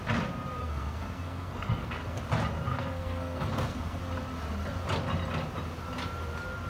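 Caterpillar tracked excavator running under load: a steady low diesel drone with a high steady whine over it, and several sharp metal clanks, the loudest about a second and two and a half seconds in.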